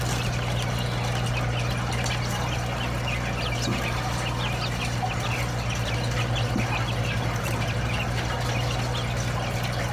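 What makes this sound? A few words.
quail chick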